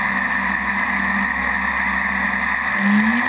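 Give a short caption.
Mini jet boat's engine running at speed, its pitch rising and falling again and again as the revs change, over a steady rushing of water and air.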